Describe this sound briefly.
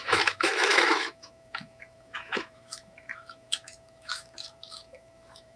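Close-miked chewing and crunching of McDonald's french fries and chicken nuggets.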